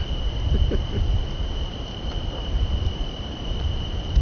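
A cricket trilling steadily on one high pitch, over a low rumble.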